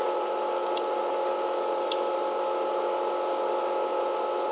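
Steady background hum with a few constant tones: the room tone of the recording, with no machine actually running. Two faint clicks come about one and two seconds in.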